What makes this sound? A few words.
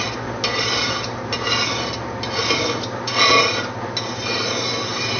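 razor blade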